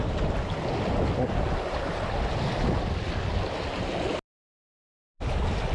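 Rushing water of a shallow river riffle around a small plastic boat, with wind buffeting the microphone. The sound cuts to total silence for about a second just past the middle, then comes back.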